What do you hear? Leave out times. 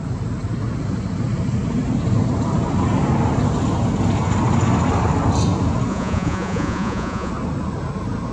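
Road traffic: a vehicle passing by.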